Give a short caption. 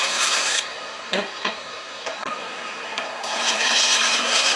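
Bandsaw cutting wood: the blade's rasping cut runs in several long passes that stop and start again as pieces are fed through, over the steady hum of the saw's motor.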